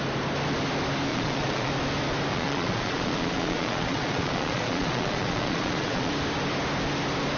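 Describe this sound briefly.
Radio-controlled P-51 Mustang model's motor and propeller, a low hum under a loud, steady hiss.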